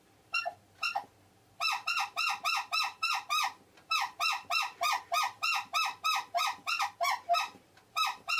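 Hand-squeezed rubber bulb horn, newly fitted and being tested, honking over and over. Two single honks, then quick runs of short honks about four a second, broken by brief pauses.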